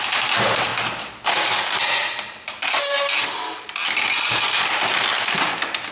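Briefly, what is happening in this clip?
Hard plastic printer housing being pried and handled with a screwdriver as a side panel is worked free of its hooks: scraping, rubbing and clicking of plastic on plastic, in long stretches broken by a few short pauses.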